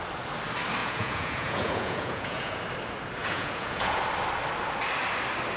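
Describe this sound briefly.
Game noise from a youth sports crowd: a steady hubbub of spectators, with sharp thumps and knocks from the play.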